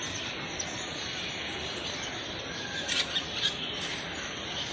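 Sparrows chirping faintly: a few short, high chirps about three seconds in, over a steady background hiss.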